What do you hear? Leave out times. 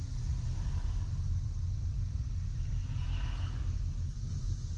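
Chevrolet Camaro 2SS 6.2-litre V8 with a Borla cat-back exhaust running at idle, heard from inside the cabin as a steady low rumble with no revving.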